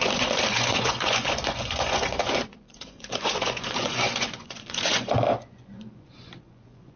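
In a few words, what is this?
craft supplies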